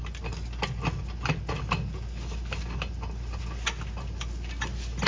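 Irregular light metallic clicks and ticks, a few a second, as the disc blade and hub of a John Deere drill opener are worked off the spindle, with a sharper knock about four and a half seconds in, over a steady low hum.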